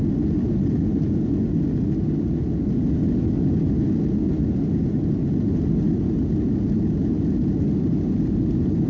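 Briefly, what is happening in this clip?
Cabin noise inside a Boeing 757-200 moving along the ground: a steady low rumble of the jet engines and airframe, holding an even level without rising in pitch.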